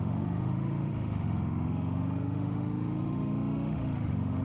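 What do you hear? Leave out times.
Harley-Davidson Sportster 883's air-cooled V-twin under way, accelerating through the gears: the engine note climbs in pitch in each gear and drops at a few gear changes.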